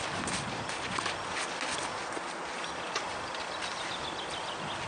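Tennis ball struck by rackets during a serve and rally: three sharp, faint pops spread over about two seconds.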